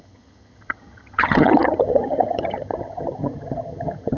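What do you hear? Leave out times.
Sea water sloshing and gurgling around a camera at the surface as it dips in and out of the water.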